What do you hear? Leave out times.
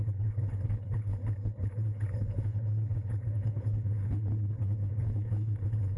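Ride rumble from a bicycle's handlebar-mounted GoPro Hero 2 in its housing: a steady low hum with road and wind noise.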